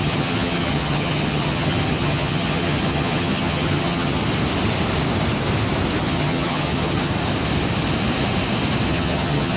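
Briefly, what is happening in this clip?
A wide waterfall spilling over a stone weir into a churning pool: a loud, steady rush of falling water.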